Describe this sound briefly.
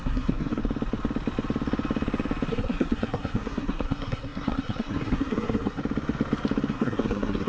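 Motocross motorcycle engine running steadily at a fast idle, loud and close.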